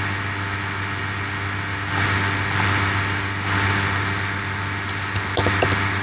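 A few scattered, faint clicks of a computer keyboard and mouse, over a steady low hum.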